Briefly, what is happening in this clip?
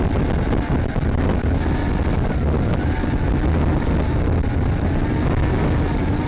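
Brushless motors and propellers of a 3-inch FPV quadcopter whining, the pitch rising and falling in smooth swoops as the throttle changes. A heavy rumble of prop wash and wind runs under it on the onboard microphone.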